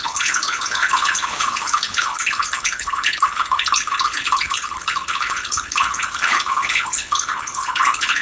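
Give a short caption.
A steady thin trickle of water with faint, irregular dripping, even in level throughout.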